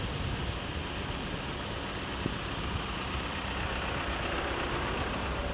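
Steady engine and road noise of a vehicle travelling along a rough asphalt road, with a short knock at the start and another about two and a half seconds in.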